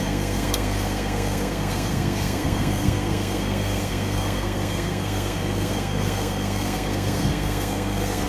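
Steady low machine hum with a faint high whine above it.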